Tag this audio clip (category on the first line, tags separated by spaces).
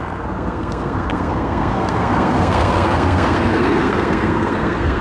Soundscapes > Urban
car tampere vehicle